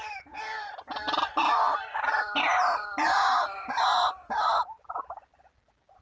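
White-breasted waterhen calling: a loud series of about nine harsh, repeated notes over the first five seconds, trailing off into fainter, softer notes.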